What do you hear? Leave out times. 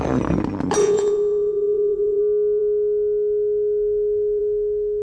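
Metal car parts clattering and rolling on a wooden floor.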